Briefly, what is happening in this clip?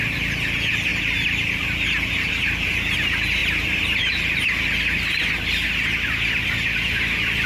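A large flock of 16-day-old broiler chickens peeping together in a dense, continuous chorus of short high falling calls, over a low steady hum.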